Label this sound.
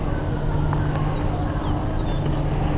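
fish splash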